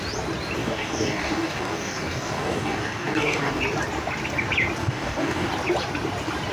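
Shallow creek water trickling and splashing around legs wading through it, with a couple of sharper splashes about three and four and a half seconds in. Birds chirp now and then.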